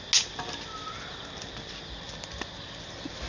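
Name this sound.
sticks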